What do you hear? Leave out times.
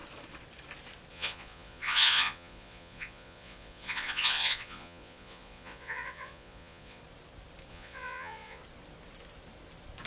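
Several budgerigars chirping and chattering.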